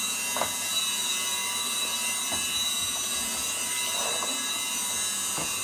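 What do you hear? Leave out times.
A few sharp snaps and a crunch as glass shards are stamped on underfoot.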